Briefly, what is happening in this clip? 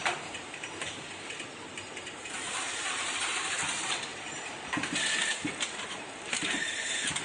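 An automatic 20 L bucket filling and capping line running, with steady machine noise.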